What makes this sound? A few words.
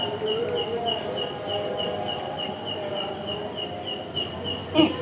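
chirping animal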